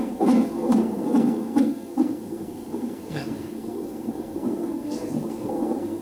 Iglesias CI, Italia - battiti di vita
reparto ostetricia ginecologia S. Barbara - tracciato - Tracce di vita
Iglesias Carbonia-Iglesias, Italy, 6 December 2011